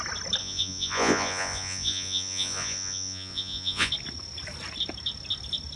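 Chorus of calling frogs and insects: a steady high trill with groups of rapid short chirps repeating beneath it. About a second in there is a brief rushing splash, and a few sharp clicks come later.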